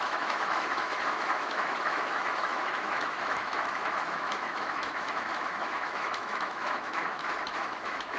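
Audience applauding, the clapping thinning slightly near the end.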